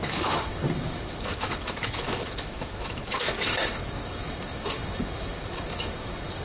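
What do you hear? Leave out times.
Light clicks and taps of small objects being picked up and set down on a cluttered vanity top, coming in three short flurries with a few single ticks after.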